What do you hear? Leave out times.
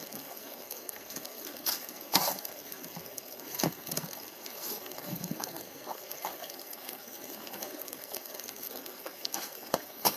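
Shallow creek running steadily over stones, with a shovel now and then knocking and scraping against the creek-bed gravel as paydirt is dug.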